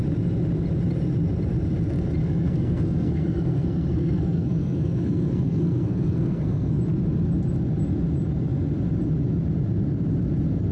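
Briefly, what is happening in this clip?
Boeing 777-200 engines running at takeoff thrust, heard from inside the cabin over the wing: a loud, steady, low noise as the airliner leaves the runway and climbs away.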